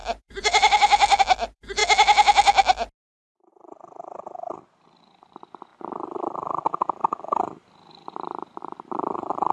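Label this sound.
animal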